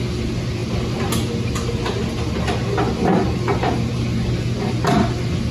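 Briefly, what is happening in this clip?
Light plastic clicks and two sharper knocks as the lid and fittings on top of a glass aquarium are handled, over a steady low hum.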